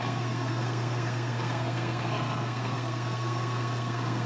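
Drill press motor running steadily with a low hum as the twist bit bores down into an oak handle block.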